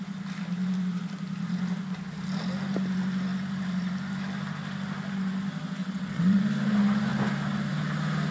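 Small off-road 4x4's engine running at low revs under load as it crawls up a wet rock ledge. It revs up briefly about six seconds in, then settles back to a steady drone.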